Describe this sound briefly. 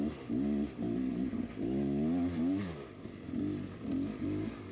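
Beta X Trainer 300 two-stroke dirt bike engine revving up and down continually under throttle on a steep, rough trail climb, its pitch rising and falling with each blip.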